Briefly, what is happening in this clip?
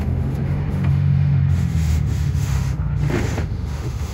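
Dry pine wood shavings rustling and crackling as they are packed by hand into a tin-can hobo stove as a tinder bundle.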